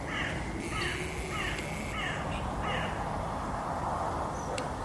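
A bird calling five times in quick succession in the first three seconds, over a steady low background rumble.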